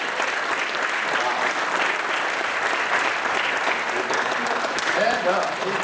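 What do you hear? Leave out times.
A church congregation applauding, a dense, steady clapping of many hands held up throughout.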